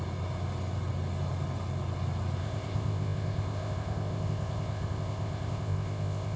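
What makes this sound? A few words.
excavator engine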